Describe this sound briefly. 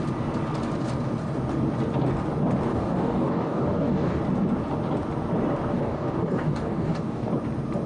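Steady running noise of a limited express Sonic tilting electric train at speed, heard inside the passenger car: a dense low rumble of wheels on rail, with a few faint clicks.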